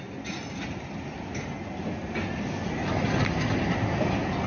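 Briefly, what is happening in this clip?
LHB passenger coaches rolling past with a steady rumble and wheel clatter.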